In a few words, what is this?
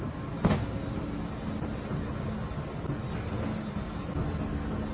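machine hum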